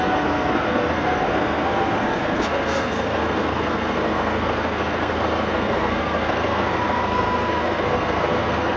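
Steady background hum and hiss with faint, thin wavering tones over it; no distinct event stands out.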